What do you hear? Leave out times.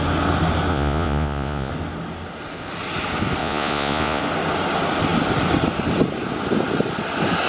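Boeing 737-500's CFM56-3 jet engines whining steadily as the airliner taxis at low thrust.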